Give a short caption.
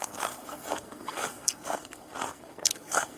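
Close-miked chewing and biting with repeated crunches, as a mouthful of boiled rain frogs and their small bones is eaten, with wet mouth clicks between the bites.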